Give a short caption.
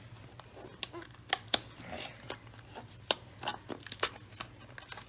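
Fingers picking, tapping and scraping at a small cardboard booster box while trying to work it open: a string of sharp, irregular clicks.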